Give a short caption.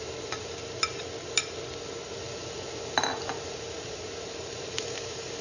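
Riced cauliflower being added to a hot oiled frying pan of browned onion and garlic, sizzling steadily, with several sharp clicks of a spoon and wooden spatula against the bowl and pan.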